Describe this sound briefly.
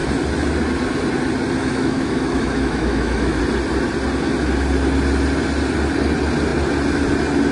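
Fire pumper's Caterpillar C12 diesel engine running steadily at raised revs to drive the pump feeding the deck gun, a heavy hum with a held tone that creeps slightly higher.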